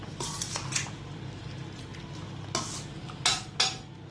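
A spatula stirring chicken in a thick masala in a metal kadai, with a few short scrapes against the side of the pan, about half a second in and again in a quick cluster around three to four seconds.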